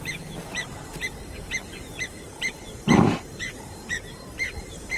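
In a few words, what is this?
animal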